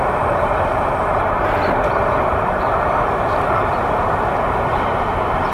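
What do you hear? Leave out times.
Steady hum of distant urban traffic, with two sharp clicks.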